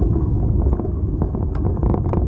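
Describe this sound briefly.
Bicycle riding noise.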